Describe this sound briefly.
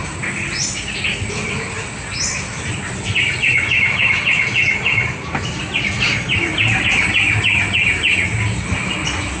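Outdoor bird and insect chorus: a steady high insect whine.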